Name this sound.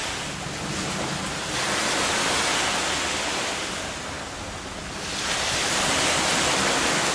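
ocean waves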